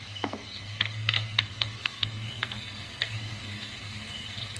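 Plastic spatula tapping and scraping blended spice paste out of a blender jug into a wok of oil: a run of light clicks and knocks that thins out after about three seconds. Under it are a faint sizzle from oil that is not yet fully hot and a steady low hum.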